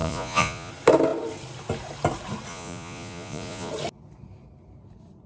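Kitchen tap running into a sink while produce is rinsed under the stream by hand, with a few knocks of things against the sink. The water sound stops abruptly about four seconds in, leaving quiet room tone.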